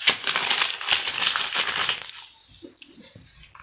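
Crinkling, crackly rustle of a banana leaf being handled and shifted, lasting about two seconds, then fading to a few soft, scattered handling sounds.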